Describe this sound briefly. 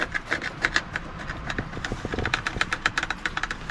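A knife sawing back and forth through a thick sandwich of bread and crispy fried chicken pieces on a plate.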